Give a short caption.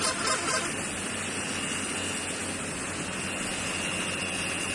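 Truck engine running steadily at road speed with tyre and road noise, broken by a few short horn blasts.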